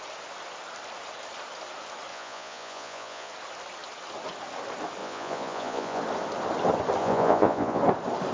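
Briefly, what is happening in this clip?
Steady rain falling.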